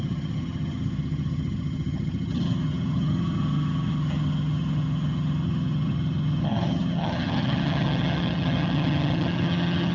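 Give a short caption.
Exmark Turf Tracer walk-behind mower's Kohler Command engine running loudly.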